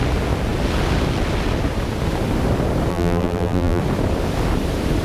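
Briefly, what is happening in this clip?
Loud, steady rush of freefall wind buffeting the skydiver's camera microphone.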